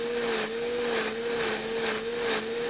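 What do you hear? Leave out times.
Bamix hand blender running on its high setting in a plastic bowl of Yorkshire pudding batter, whipping air into the mix: a steady motor whine that wavers slightly in pitch.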